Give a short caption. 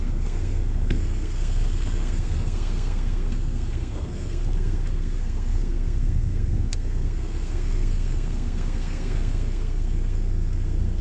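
A fishing boat's engine running steadily: a low, even hum, with wind and water noise over it.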